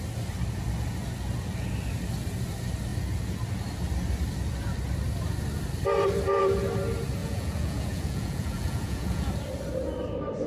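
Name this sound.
whistle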